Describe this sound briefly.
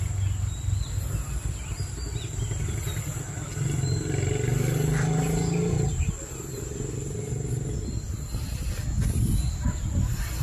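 Outdoor ambience: a steady high insect drone over low rumbling noise.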